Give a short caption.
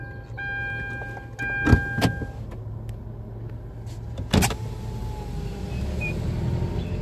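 Inside a moving car.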